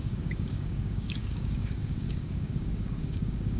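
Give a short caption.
Steady low wind rumble buffeting the microphone, with a few faint light ticks and rustles from hands working in the grass.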